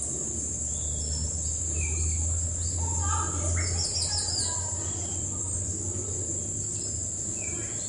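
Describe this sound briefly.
Tropical forest ambience.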